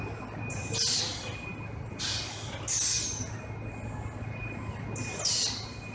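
Gypsum-bag palletizing line with an ABB IRB 460 robot running: a steady low machine hum, broken by three short hissing bursts, about a second in, around the middle, and near the end.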